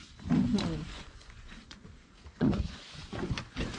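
A person's voice in short wordless sounds, with scattered knocks and scuffing from handling.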